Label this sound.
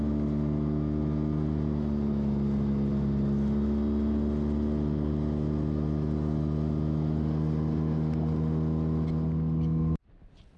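boat motor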